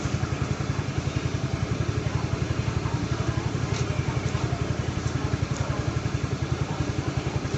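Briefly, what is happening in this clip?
Motor scooter's small engine idling with a steady low pulse.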